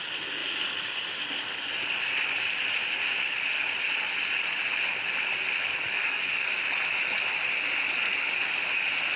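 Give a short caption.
Spice masala paste sizzling and spluttering in hot oil in a pan while it is stirred with a wooden spatula, a steady hiss as the masala is fried down.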